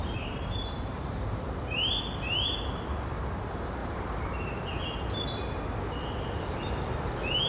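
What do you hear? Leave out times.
Outdoor birdsong.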